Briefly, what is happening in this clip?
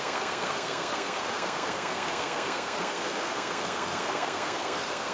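Running water, a steady, unbroken rush with no changes.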